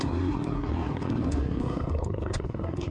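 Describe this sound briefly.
Yamaha Raptor 700R ATV's single-cylinder four-stroke engine running under riding load.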